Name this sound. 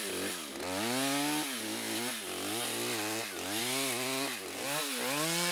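brush cutter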